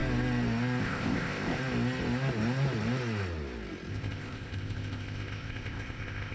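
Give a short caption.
Stihl MS 881 chainsaw on a chainsaw mill running through an oak log, its pitch wavering.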